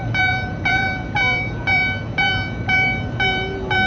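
Movement warning alarm of a railway depot traverser (transfer table) sounding as it slides across the yard: a loud pitched tone repeating about twice a second, each pulse struck sharply and fading.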